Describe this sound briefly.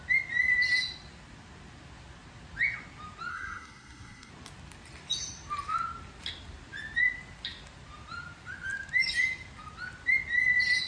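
Cockatiel whistling a learned tune: short rising whistled notes leading into a held note.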